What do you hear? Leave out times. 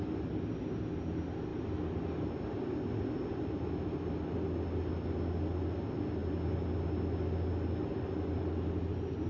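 Cabin noise of a Bombardier Dash 8 Q400 turboprop in flight: a steady low drone from its Pratt & Whitney PW150A engines and propellers.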